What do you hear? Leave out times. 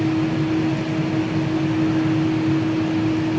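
Steady hum of running fans: a soft, even rushing hiss with one steady low tone under it.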